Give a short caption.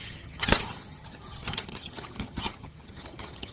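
Paper rustling and handling noise: scattered short crinkles and knocks.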